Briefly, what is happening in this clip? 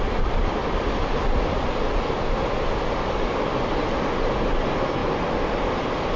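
Ocean surf washing onto a beach.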